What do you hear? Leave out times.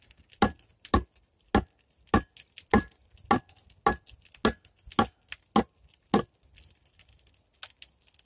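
Wood knocking on wood as a split log is worked into place in a wall of leaning poles: a brief rustle of bark, two loud knocks.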